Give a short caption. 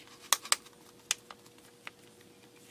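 Scattered sharp clicks and light taps of laptop parts being handled: a metal display hinge and the screen panel knocking and being set down.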